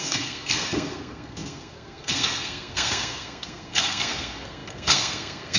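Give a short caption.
Construction-site hammering.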